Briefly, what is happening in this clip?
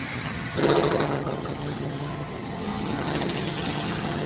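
Construction noise from nearby building work.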